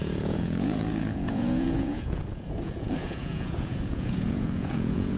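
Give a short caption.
A motor vehicle's engine running and revving up and down again and again, its pitch rising and falling, over a steady rushing noise.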